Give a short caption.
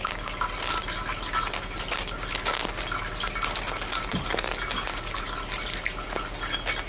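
Cats crunching dry kibble off the floor.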